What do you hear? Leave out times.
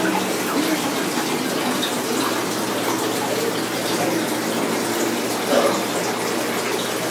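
Aquarium water running steadily, the continuous rush of its filtration.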